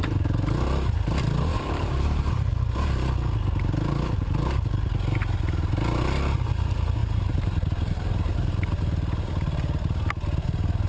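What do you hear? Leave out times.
Yamaha dirt bike engine running under throttle along a rough trail, its revs rising and falling, with clatter from the bike and a few sharp knocks over the ground.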